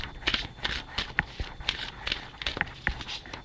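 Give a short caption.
A deck of oracle cards being shuffled by hand: a long run of soft, irregular card flicks and slaps.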